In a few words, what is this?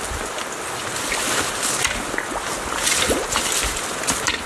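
chicken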